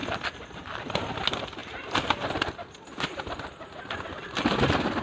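Domestic pigeons cooing, with a fuller stretch of cooing near the end, among scattered light clicks.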